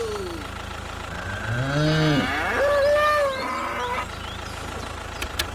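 Cattle mooing: a low moo that rises and falls about one and a half seconds in, then a higher call right after it, over a steady low engine hum.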